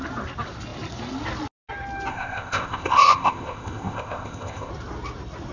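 Chickens clucking in their pens, with one loud squawking call about two and a half seconds in.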